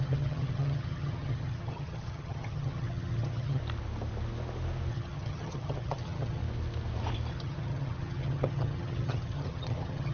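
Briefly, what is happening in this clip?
Chevrolet Colorado ZR2 pickup's engine running steadily at low trail speed, with scattered clicks and crunches from the tyres rolling over gravel and rocks.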